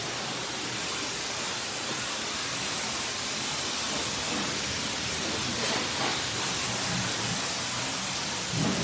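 Coin-operated self-serve car wash's high-pressure wand spraying water onto a car's body in a steady hiss, a high-pressure rinse.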